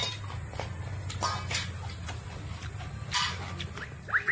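Slurping and mouthing sounds of someone eating watered rice by hand, in short scattered bursts over a steady low hum. Near the end comes a quick run of about five short rising chirps.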